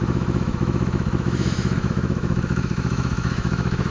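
1973 Honda CB450's parallel-twin engine idling steadily through non-original exhaust pipes, an even, unchanging beat.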